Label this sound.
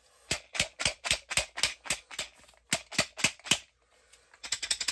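grain jar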